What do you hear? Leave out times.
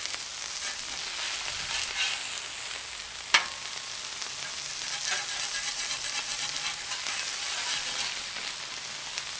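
80/20 ground-beef smash burger patties sizzling steadily on a hot Blackstone flat-top steel griddle. A few sharp clicks and scrapes come from a metal spatula on the steel as the patties are turned.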